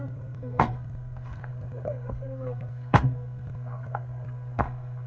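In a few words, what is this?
plastic bottle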